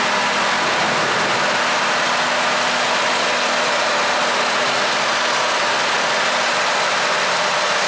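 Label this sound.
forage harvester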